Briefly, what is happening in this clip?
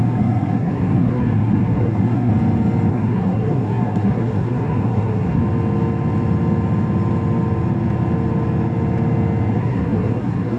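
New Holland T9 four-wheel-drive tractor's diesel engine running steadily under the load of a ten-bottom plow, heard from inside the cab.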